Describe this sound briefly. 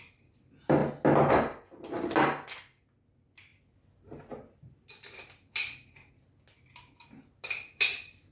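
Metal hand tools and pipe fittings being picked up and handled on a wooden table: irregular clinks and clatters.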